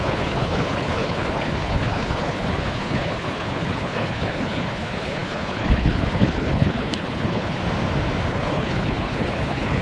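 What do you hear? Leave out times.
Ocean surf breaking on a sandy beach: a steady roar of waves.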